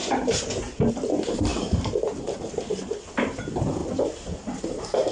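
White Swiss Shepherd puppies' paws and claws pattering and clicking on a wooden floor as they run about, with scattered small knocks.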